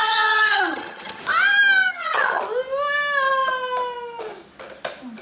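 A young macaque's long whining coo calls, three in a row: the first two rise and fall in pitch, and the third slowly falls away.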